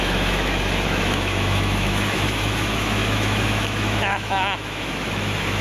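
Kubota 4x4 diesel utility vehicle's engine running at a steady low idle-like speed as it crawls over a cardboard bridge. A person's voice cuts in briefly about four seconds in.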